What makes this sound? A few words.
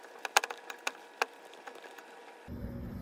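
microwave oven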